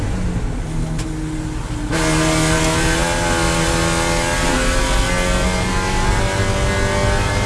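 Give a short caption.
Spec Miata's four-cylinder engine heard from inside the cabin at high revs.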